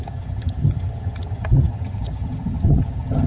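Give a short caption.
Muffled underwater rumble with irregular knocks from water moving against an action camera's housing held below the surface.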